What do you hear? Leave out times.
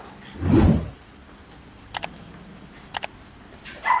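Dogs barking in short, repeated bursts and clusters.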